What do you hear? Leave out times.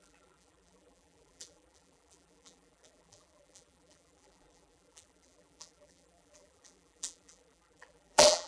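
Knives being juggled: sharp metallic clicks and clinks as the blades knock together and are caught.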